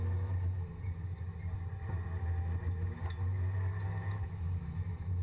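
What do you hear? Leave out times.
Race car engine revving up and down again and again under hard driving, heard from inside the stripped, roll-caged cabin.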